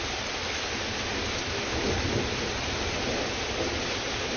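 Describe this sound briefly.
Heavy rain falling steadily.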